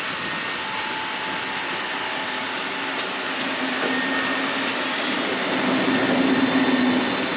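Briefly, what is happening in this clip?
Stadler FLIRT electric multiple unit running past along the platform, two units coupled, with a steady high electric whine from its traction equipment over the rolling noise of the wheels. A few light clicks come from the wheels on the track.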